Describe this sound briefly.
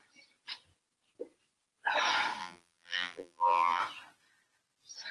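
A woman's forceful, breathy exhalations as she works through rowing crunches.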